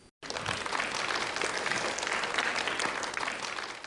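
Audience applauding a speaker, starting about half a second in and holding steady.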